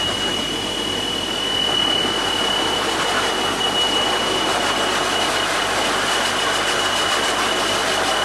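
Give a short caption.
High-velocity pet force dryer blowing a steady rush of air.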